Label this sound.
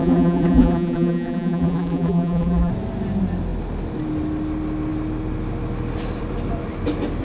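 bus engine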